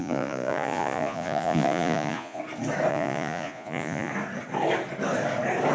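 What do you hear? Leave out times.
Dogs growling steadily in play during a rope-toy tug-of-war between a pit bull and a German shorthaired pointer.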